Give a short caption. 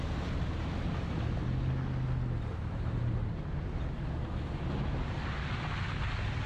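A vehicle driving along a muddy dirt trail.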